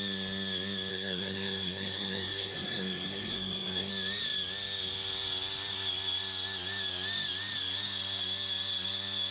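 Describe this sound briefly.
Small engine of a CY80 foldable power tiller running steadily while it tills.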